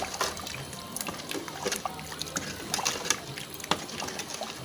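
A ladle stirring liquid curry broth in a metal pot: sloshing liquid with many small clicks and taps spread throughout.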